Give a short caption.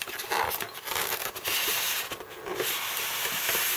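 Polystyrene foam packaging insert scraping and rubbing against cardboard as it is slid out of its box, with rustling and light knocks of the packaging being handled.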